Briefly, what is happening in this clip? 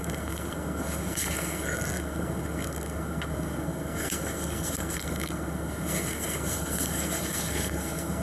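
Sharp mechanical clicks from a Tanaka Colt Government .380 Auto replica pistol being handled and worked. There is a single click.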